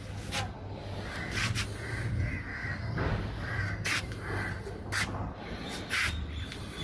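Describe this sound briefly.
A bird giving several short calls over faint outdoor background noise, with a few sharp clicks.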